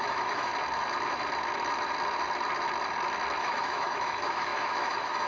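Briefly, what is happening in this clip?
Kingsbury 23 tapping unit running through its cycle: a steady machine whine of motor and gearing.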